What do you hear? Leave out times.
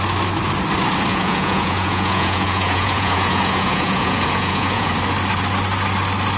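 Kubota DC-70 rice combine harvester running under load as it cuts and threshes rice.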